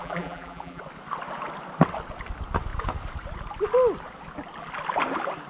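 Swimming-pool water splashing and lapping close to the microphone as people swim, with many small irregular splashes. A short voice call rises and falls about three and a half seconds in.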